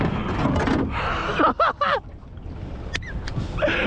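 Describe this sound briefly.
Excited gasps and short breathless exclamations, in several bursts, over a steady low rumble of wind and sea.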